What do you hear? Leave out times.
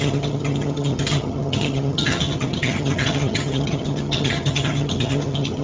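Continuous typing on a Tecware Phantom 87 tenkeyless mechanical keyboard fitted with Outemu silent tactile switches (Blue ICE housings, 85 g SPRiT springs): a dense run of irregular key presses.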